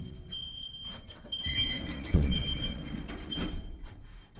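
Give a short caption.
Collapsible steel grille gate of a lift sliding and clattering as it is pulled open and shut.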